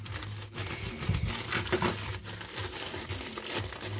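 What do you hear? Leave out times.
Plastic bag crinkling and rustling as it is handled.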